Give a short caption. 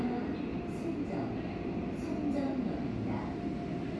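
Running noise of a Seoul Subway Line 5 train (new W503 set) heard from inside the car while it travels through a tunnel.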